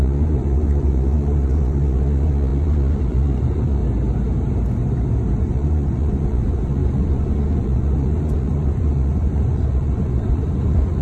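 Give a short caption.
Cabin noise inside a high-wing turboprop airliner rolling down the runway after touchdown: a steady, loud low engine drone and rumble.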